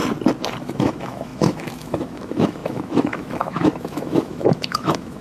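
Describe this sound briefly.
Close-miked chewing and wet mouth smacks of a mouthful of chocolate Oreo cake.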